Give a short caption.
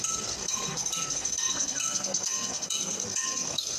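Hand percussion playing a steady beat.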